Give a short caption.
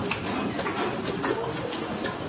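Close-up eating sounds: irregular small wet clicks and smacks of chewing fried chicken-skin pakoras, with hands working watery soaked rice.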